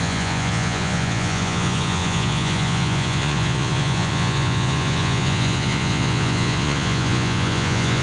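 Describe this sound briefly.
John Deere tractor's diesel engine running steadily while it drives a tractor-powered thresher.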